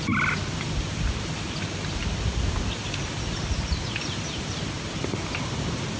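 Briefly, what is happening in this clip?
Wild birds calling.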